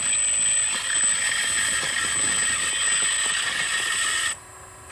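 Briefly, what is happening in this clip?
Hitachi Zaxis 360H RC hydraulic excavator's electric hydraulic pump running under load.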